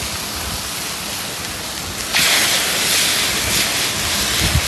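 Teriyaki-marinated chicken thighs sizzling on the hot grate of a charcoal grill. About two and a half seconds in, the sizzle suddenly grows louder as another raw piece goes onto the grate.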